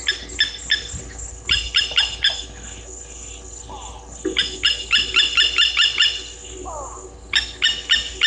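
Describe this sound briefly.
Blacksmith lapwing calling.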